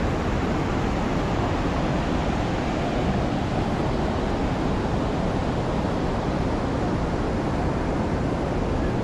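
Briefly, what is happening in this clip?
Athirappilly Falls: a loud, steady roar of falling and rushing water.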